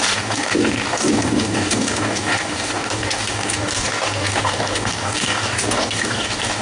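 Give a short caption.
Five puppies lapping milk from a shallow tray: a faint, irregular patter of many small wet licks and slurps overlapping one another.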